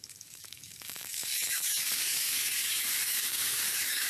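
Drained boiled hen halves going into a frying pan of hot rendered lard: a loud, steady sizzle of frying fat that swells up about a second in and keeps going.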